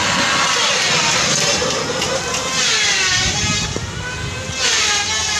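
A motor vehicle engine rising and falling in pitch in repeated swells, about one every two seconds.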